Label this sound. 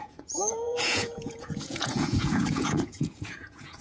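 dog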